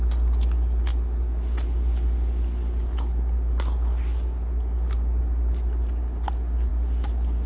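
Close-up chewing of a mouthful of double cheeseburger with pickles: scattered wet clicks and smacks of the mouth, over a steady low hum.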